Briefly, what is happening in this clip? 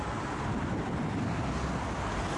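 City road traffic: cars and lorries driving past in a steady rush of engine and tyre noise.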